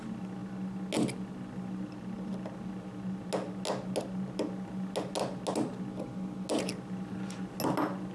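A dozen or so sharp metallic clicks and taps, irregular and in small clusters, as small screwdrivers knock against the metal posts and deck of a Kennedy RDA while stainless steel coils are positioned. A steady low hum runs underneath.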